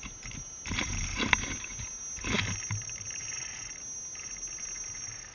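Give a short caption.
Radio-controlled rock crawler working over rocks right above the microphone: a steady high electric-motor whine.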